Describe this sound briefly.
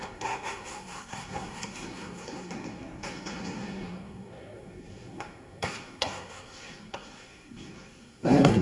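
A trowel scraping wet plaster along a metal guide frame over a panel mould, with repeated clicks and taps of the blade.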